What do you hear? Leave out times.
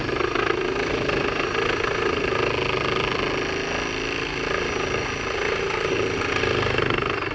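Skil 7.5-amp corded reciprocating saw with a Milwaukee nail-embedded wood-cutting blade running under load, sawing through the nails between pallet deck boards and a stringer. It runs continuously with a high motor whine that shifts a little in pitch.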